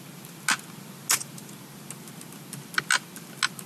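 A few faint, scattered clicks of computer keyboard keys being typed, with near silence between them.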